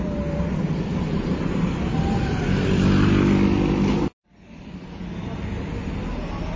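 Road traffic passing close: the engine drone of a large truck and motorcycles, with an engine growing louder about two and a half seconds in. About two-thirds of the way through the sound cuts out completely for a moment, then comes back as quieter traffic noise.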